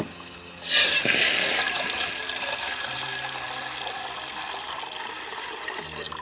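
Water poured from a plastic bottle into a metal camping kettle: a loud splash about half a second in, settling into a steady pour that stops near the end. A single sharp knock comes just before the pour starts.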